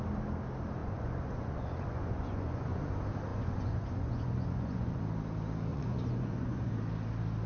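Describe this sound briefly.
Steady low engine rumble with a hum at a few fixed pitches.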